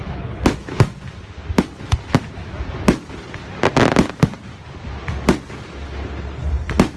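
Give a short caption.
Aerial fireworks shells bursting: about a dozen sharp bangs at irregular intervals.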